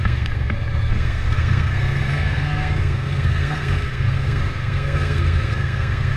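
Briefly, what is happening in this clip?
Snowmobile engine running at low speed as the sled cruises slowly.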